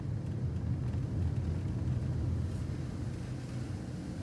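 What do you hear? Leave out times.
Steady low rumble of a vehicle's engine and road noise, heard from inside the cabin while driving.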